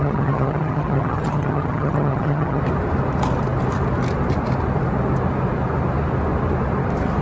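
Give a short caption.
Steady, loud roar of an airliner cabin in flight.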